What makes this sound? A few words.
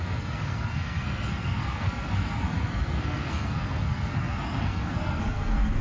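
vehicle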